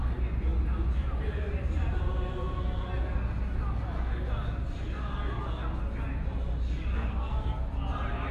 Qingdao E. Rd., Taipei City - Protest
Walking through the site in protest, People and students occupied the Legislature
Binaural recordings